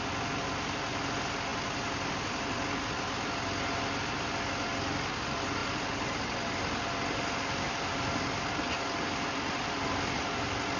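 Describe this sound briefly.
High-clearance farm tractor's diesel engine running steadily.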